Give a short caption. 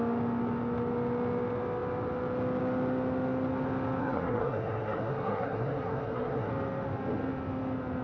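C8 Corvette Z06's 5.5-litre flat-plane-crank V8 under hard track driving.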